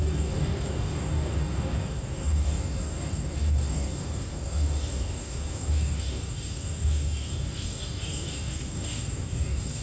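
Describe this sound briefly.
Steady high insect drone of crickets or cicadas, over a low uneven rumble.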